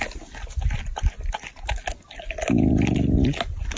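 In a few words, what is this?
dog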